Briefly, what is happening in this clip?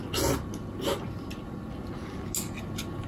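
Handling noise: a few short scraping and rustling sounds as a phone camera and a foam instant-ramen cup are moved on a wooden table.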